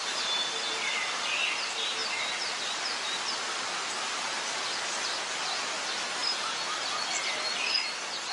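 Outdoor ambience: a steady hiss with small birds chirping again and again throughout.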